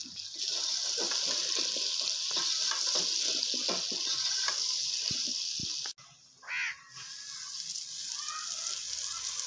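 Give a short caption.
Onion-tomato masala sizzling in a metal pot as cubed potatoes are stirred in with a steel ladle: a steady high hiss with scattered light clicks of stirring.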